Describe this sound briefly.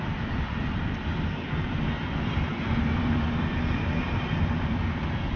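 Rear differential of a 2011 Toyota Sienna AWD minivan whining under acceleration while driving, a steady drone over engine and tyre noise, "like an airplane is about ready to take off." A mechanic traced it with a stethoscope to the rear differential, a mechanical fault there.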